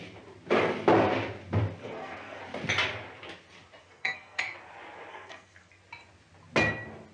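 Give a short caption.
Kitchen handling clatter: irregular knocks and bumps as a glass bottle and drinking glass are picked up and set down.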